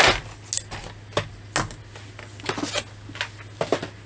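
Clear plastic toy packaging crinkling as it is pulled apart, loud for the first half-second, then a few light, scattered clicks and taps of plastic being handled.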